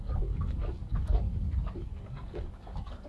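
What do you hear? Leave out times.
Small tube of Sikaflex sealant being squeezed and worked under the edge of a solar panel: irregular small clicks and crackles from the tube and fingers, over a steady low rumble.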